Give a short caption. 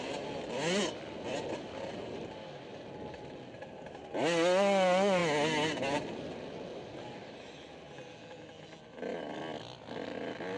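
Motocross dirt bike engine heard from the rider's helmet camera, revving hard in four loud stretches with the pitch wobbling quickly up and down as the throttle is worked, dropping to a quieter off-throttle run between them.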